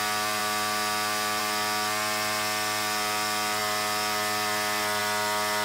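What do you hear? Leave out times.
A Tartan 22 cc two-stroke engine converted to spark ignition, driving a propeller on a test stand.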